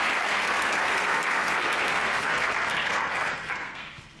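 Audience applauding, thinning and dying away over the last second or so.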